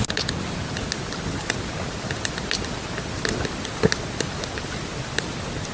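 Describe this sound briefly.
Small fire of dry twigs in a metal bucket stove crackling, with sharp irregular pops over a low hiss.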